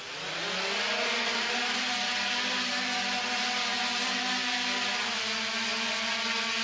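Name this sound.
quadcopter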